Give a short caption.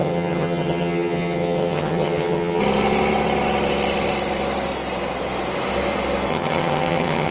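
Diesel engine of a Challenger MT765B rubber-tracked tractor running steadily under ploughing load as it pulls an eight-furrow plough through the soil. The engine note shifts in pitch several times.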